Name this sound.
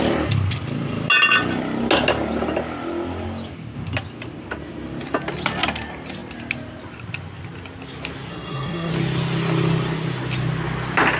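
tool handling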